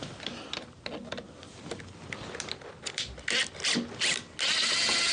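A cordless driver and the handlebar control hardware of a Harley Evo Sportster make scattered clicks and a few sharp knocks. Near the end the driver's motor runs steadily for over a second, spinning out a switch-housing screw.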